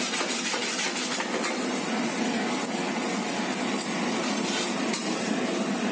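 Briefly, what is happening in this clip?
Rice frying and sizzling in a metal pan over a gas flame while it is stirred.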